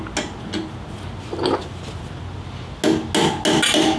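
Spoke torque wrench on a motorcycle spoke nipple: a few faint handling clicks, then from about three seconds in a run of sharp metallic clicks, about three a second, each with a short ring, as the wrench clicks over at its set torque.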